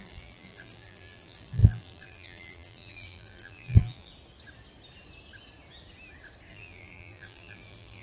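Birds chirping faintly and repeatedly over a quiet background hiss, with two sharp knocks, about one and a half seconds in and about three and a half seconds in.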